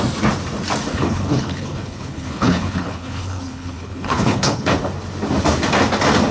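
JCB backhoe loader's diesel engine running steadily while its arm smashes a roadside stall of wooden poles and tarpaulin, with repeated cracks and crashes of breaking wood, thickest about four and a half to six and a half seconds in.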